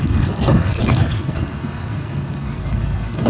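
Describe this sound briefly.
Road noise inside a moving vehicle: a steady low rumble from the engine and tyres.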